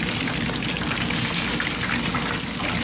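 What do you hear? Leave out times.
Snapper deep frying in hot oil, a steady sizzle with fine crackling throughout.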